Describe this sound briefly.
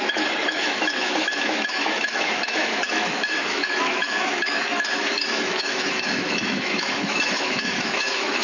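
Many residents clapping and banging metal plates and utensils, a dense continuous din of overlapping metallic clanks and claps, with steady ringing tones running through it.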